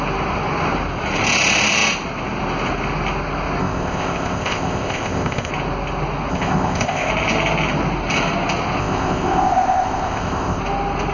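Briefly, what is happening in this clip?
Inside a Scania K320UA articulated bus: a high warning beep.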